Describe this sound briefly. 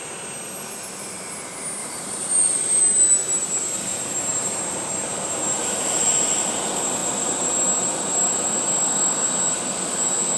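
Model turbine, a JetCat P300, of a large-scale RC F-104 Starfighter jet running at low power while it taxis: a high-pitched whine over a steady rush.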